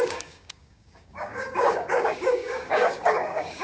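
Dogs barking in quick, repeated barks, aroused by stick agitation in protection training, with a brief pause about a second in.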